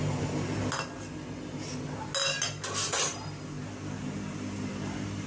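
Metal kitchen utensils clinking: a sharp tick about half a second in, then two ringing clinks of steel about half a second apart, over a low steady hum.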